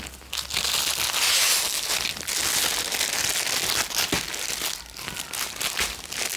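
Clear plastic saree packets crinkling as they are handled and moved about on a pile of sarees, loudest about two and a half seconds in.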